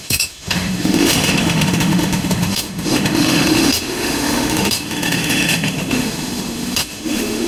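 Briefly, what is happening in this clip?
Hand hammer striking a hot steel machete blade on an anvil.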